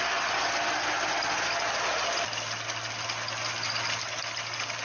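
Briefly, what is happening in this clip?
Deutz-Fahr tractors' diesel engines running steadily, with mechanical noise from the machinery.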